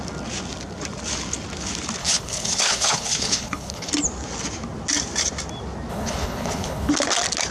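Plastic carrier bag holding empty beer cans and bottles, crinkling and rustling in bursts as it is handled and set down in dry grass. The loudest, longest stretch comes about three-quarters of the way in.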